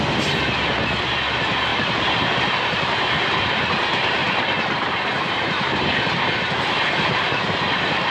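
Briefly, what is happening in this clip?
Passenger express train's coaches rushing past at speed, a steady wheel-on-rail roar with fast clatter.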